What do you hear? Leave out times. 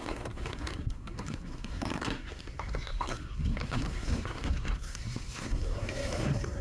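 A fishing reel being cranked to bring in a hooked fish.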